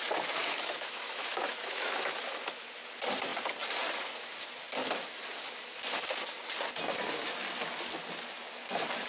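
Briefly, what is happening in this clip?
Dry and green fan-palm fronds rustling and crackling in irregular bursts as they are pulled and handled, with several sharp cracks scattered through. A steady high tone runs underneath.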